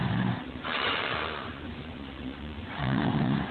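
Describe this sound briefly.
A sleeping person snoring.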